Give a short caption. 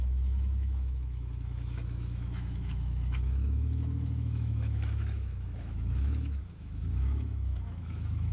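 Off-road SUV engine running at low speed, the throttle rising and falling.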